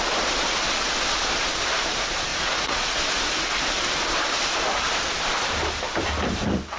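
Steady background hiss with faint rustling as a person gets up from a chair and moves about, then a few soft low thuds near the end.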